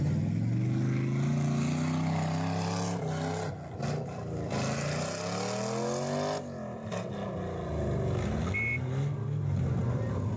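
Four-wheel-drive engines revving hard in soft dune sand. The engine note climbs and falls several times, with one steep climb that drops off sharply partway through, as spinning wheels work a stuck vehicle up and free on the slope.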